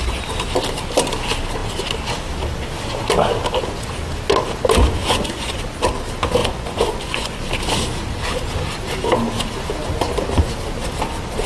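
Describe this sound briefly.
Scattered metallic clicks, knocks and rubbing as a band-type oil filter wrench is fitted around a car's oil filter.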